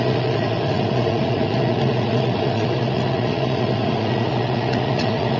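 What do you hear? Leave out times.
Spatula stirring a chicken and vegetable filling in a pan.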